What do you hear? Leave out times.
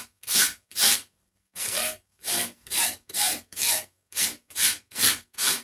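A palette knife scraping thick acrylic paint across a sheet of paper on an easel, one short rasping stroke after another.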